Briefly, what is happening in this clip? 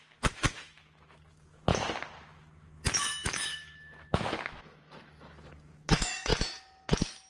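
Semi-automatic rifle shots at steel plates, each hit answered by a ringing clang from the steel. The shots come in quick strings of two to four with short pauses between them.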